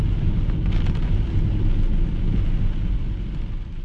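Heavy rain on a moving car, heard from inside the cabin, over a steady deep rumble of road and engine. It fades away near the end.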